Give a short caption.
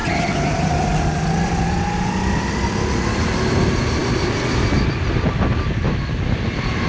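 Go-kart motor heard from onboard at race pace, its pitch climbing and dropping again and again as the kart speeds up and slows for corners, over a constant rushing noise.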